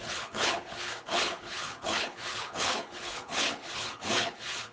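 Western handsaw crosscutting a glued-up hardwood panel to length, with steady rasping strokes at about three every two seconds.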